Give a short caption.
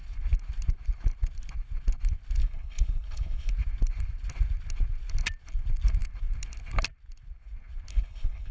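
A dog galloping flat-out through dry leaf litter, heard from a GoPro strapped on its back: a fast, rhythmic run of low thumps from its strides, with leaves crunching.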